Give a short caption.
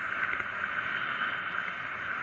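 Steady rushing wind and tyre noise on a mountain bike's camera during a fast descent on asphalt.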